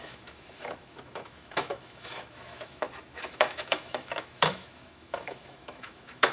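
Flat-blade screwdriver and needle-nose pliers working a plastic pop rivet loose and pulling it out: irregular clicks, taps and short scrapes of metal tools on plastic, the sharpest near four and a half and six seconds in.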